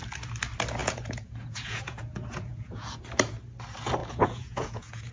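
Hardcover book being opened and its paper pages turned by hand: soft rustling and crinkling of paper, with a few sharper page flaps and taps.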